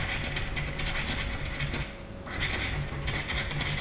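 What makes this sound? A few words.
scratch card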